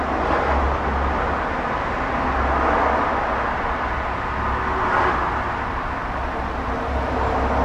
under the pedestrian bridge, Muggenhof/Nuremberg
highway and train sounds reflected off the bottom of the bridge